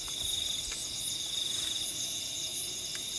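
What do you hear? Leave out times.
Night chorus of crickets and other insects, a steady high-pitched trill.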